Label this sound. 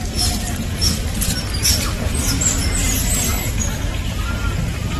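baby monkey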